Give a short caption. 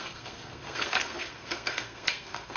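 Plastic food bag and a bouillon packet crinkling and crackling in the hands while the powder is tipped into the bag.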